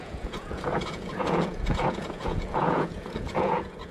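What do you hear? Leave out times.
Mountain bike rolling fast down a dry dirt trail.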